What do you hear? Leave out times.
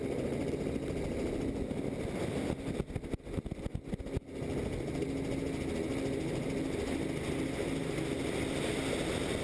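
Helicopter's rotors and motor running steadily, heard from a camera mounted on it, with wind rushing over the microphone.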